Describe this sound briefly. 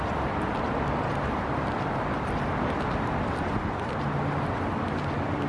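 Street traffic: a steady rumble of road vehicles.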